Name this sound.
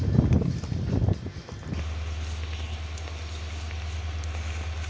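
diesel locomotive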